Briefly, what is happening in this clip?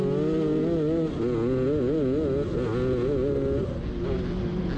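Several grass-kart engines running hard as a pack of karts accelerates away from a standing start, their notes wavering and overlapping.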